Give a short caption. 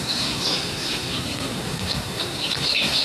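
Small birds chirping.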